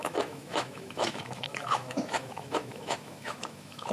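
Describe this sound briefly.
Close-miked eating sounds: wet chewing, lip smacks and short sharp bites as rice and hariyali (spinach-green) chicken curry are eaten by hand.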